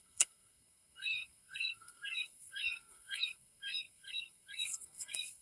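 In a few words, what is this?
animal call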